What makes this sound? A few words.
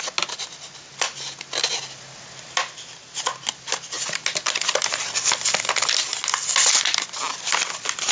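blister pack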